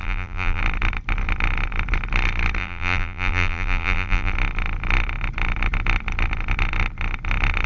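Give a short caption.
Vehicle driving on a gravel road, heard from inside the cab: a steady rumble of engine and tyres on loose gravel, with many small clicks and rattles throughout.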